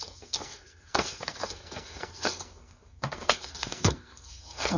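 Paper rustling with a few sharp crinkles and taps as paper cards are pulled from a paper envelope and handled.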